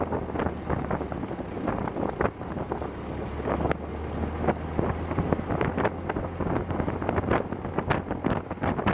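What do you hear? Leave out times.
1910 Paterson veteran car driving along the road: a steady low engine hum under wind rushing over the microphone, with frequent sharp clicks and knocks.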